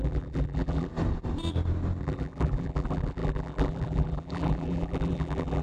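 Yamaha FZ-V3's single-cylinder engine running steadily while the motorcycle rides through traffic, its pitch shifting slightly a couple of times. Irregular wind buffeting on the microphone runs over it.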